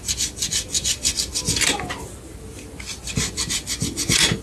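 A knife skiving the edge of a leather patch: a run of quick, faint scraping strokes, about seven a second, with a short pause a little past the middle. A sharp tick comes about two seconds in and a louder one near the end.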